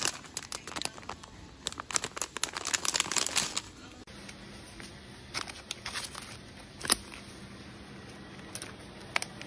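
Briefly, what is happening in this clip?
Plastic food packaging crinkling and crackling as it is picked up and handled, over a steady low hum.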